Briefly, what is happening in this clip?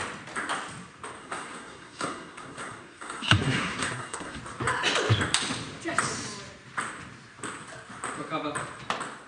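Table tennis balls clicking off bats and bouncing on the tables in quick back-and-forth rallies, with voices talking in the background.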